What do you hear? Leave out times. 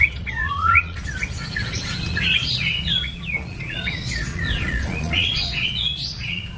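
Caged tailorbird (cinenen merah) singing vigorously.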